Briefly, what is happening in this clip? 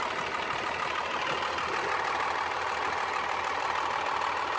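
Cummins 12-valve inline-six diesel running with a rough, missing idle, which the owner suspects may come from an air leak in the fuel supply. It is loud and steady for most of the time.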